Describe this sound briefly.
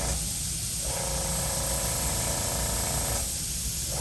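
Gravity-feed airbrush spraying paint, a steady hiss of air.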